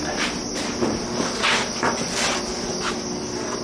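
Light handling noises of hands and measuring tools on a foam surfboard blank: a few brief scrapes and taps, over a steady high-pitched hiss.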